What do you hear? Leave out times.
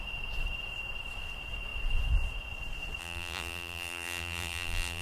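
A night insect's steady, high, one-pitch trill runs throughout.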